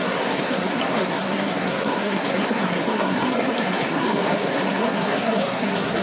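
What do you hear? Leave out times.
Fish head soup boiling hard in a wok over a gas burner: steady bubbling and hiss.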